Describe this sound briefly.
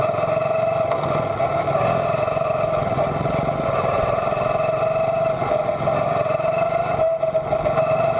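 Quarter midget's Honda single-cylinder four-stroke engine running flat out at steady high revs, its pitch barely changing through the laps, with the engines of the cars close ahead mixed in.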